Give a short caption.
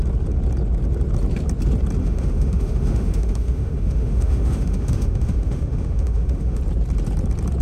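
Off-road vehicle driving a rough dirt trail.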